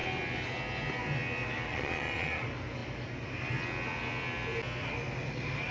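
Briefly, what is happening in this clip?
Corded electric pet hair clipper buzzing steadily as it trims a Shih Tzu's fur, its pitch dipping slightly and recovering now and then as the blades move through the coat.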